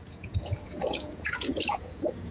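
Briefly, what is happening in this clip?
Hands rubbing and turning plucked Muscovy duck carcasses in a basin of rinse water: irregular wet squishing, small splashes and drips.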